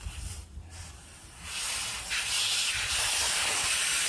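Air hissing out of a tractor's rear tire through its valve stem as the tire is deflated. The hiss starts about one and a half seconds in and grows louder.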